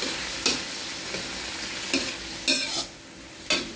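Shrimp and pork sautéing in soy sauce in a wok, sizzling steadily, while a spatula stirs and scrapes the food and knocks sharply against the pan about four times. The sizzle drops lower about three seconds in.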